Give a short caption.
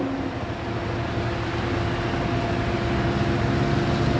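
Norfolk Southern Tier 4 GE diesel locomotive's multi-chime air horn sounding the grade-crossing signal: long, long, short, long. Under it the locomotive's engine rumbles, growing as the train nears the crossing.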